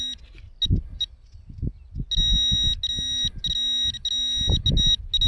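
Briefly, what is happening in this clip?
Metal detector beeping in repeated bursts of pulsed, high-pitched tones as it is passed over soil, signalling a very small metal target that turns out to be a small coin. Short knocks and scrapes of soil being dug and handled run underneath.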